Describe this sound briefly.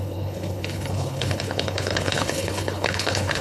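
Plastic packet of gram flour crinkling as it is tipped and shaken to pour the flour out, a run of small quick crackles.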